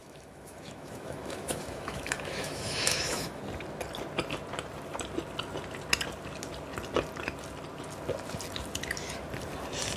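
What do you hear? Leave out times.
Close-miked biting and chewing of sauce-glazed fried chicken, with irregular sharp crunches from the fried coating throughout.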